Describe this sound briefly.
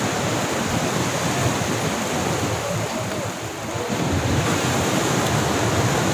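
Ocean surf washing ashore.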